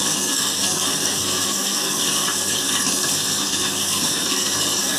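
Steady rushing hiss of a running water tap.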